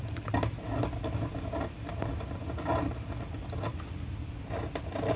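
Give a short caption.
Fountain pen nib scratching faintly over a textured paper card, in many short strokes of handwriting with small ticks where the nib lifts and lands.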